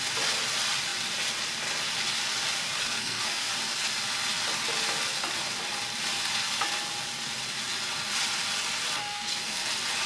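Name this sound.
frying onions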